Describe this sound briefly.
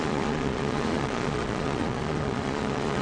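Tour boat under way.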